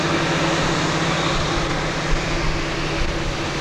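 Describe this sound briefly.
Steady machinery drone on an airport apron: a constant low hum with a noisy rush over it that swells and eases now and then. The 767's own engine is shut down, with its fan standing still.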